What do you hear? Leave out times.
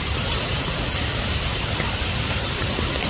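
Insects chirping in a steady high-pitched chorus: a continuous whine with a pulsing trill that comes and goes in repeated runs, plus a few faint sharp clicks.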